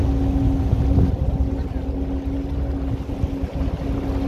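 Tour boat's engine running at a steady cruising speed, a constant drone over a low rumble, with water rushing past the hull.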